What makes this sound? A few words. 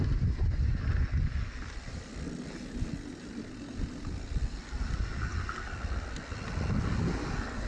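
mountain bike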